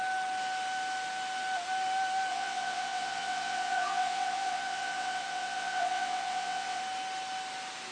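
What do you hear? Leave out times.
Steady rush of a waterfall.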